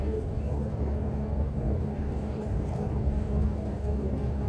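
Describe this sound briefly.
Scania L94UB bus's DSC9 9-litre six-cylinder turbodiesel running steadily under way, a continuous low drone.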